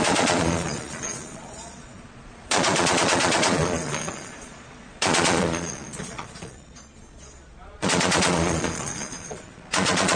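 Browning M2HB .50-calibre heavy machine gun firing five short bursts of rapid shots, each under a second long, about two to three seconds apart, each burst leaving a fading echo.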